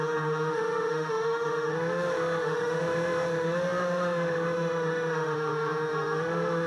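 HobbyKing FPV250 quadcopter's brushless motors and propellers droning loudly, heard from its onboard camera. The whine holds steady, its pitch rising and falling a little as the throttle changes.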